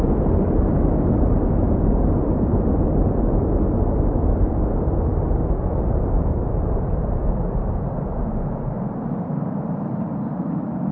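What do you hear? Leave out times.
Atlas V rocket at liftoff and climb-out: loud, steady rocket exhaust noise that starts suddenly, growing duller as the rocket climbs away.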